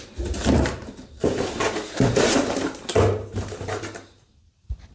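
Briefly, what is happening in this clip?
A cardboard parcel being cut open with a pocketknife and unpacked: its flaps and the plastic-wrapped contents are rustled, scraped and knocked, an irregular run of crinkling and thuds.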